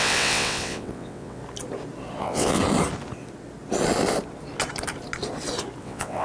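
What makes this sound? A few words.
noodle slurping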